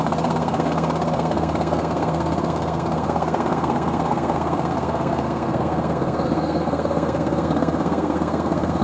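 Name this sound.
engine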